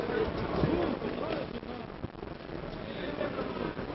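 Boxing arena crowd noise: a steady hubbub with voices calling out in the first couple of seconds, and a few faint knocks.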